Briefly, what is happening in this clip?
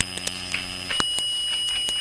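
A steady high-pitched whine and a low hum from the recording setup, with a few short, faint clicks of a computer keyboard and mouse as a page number is typed in.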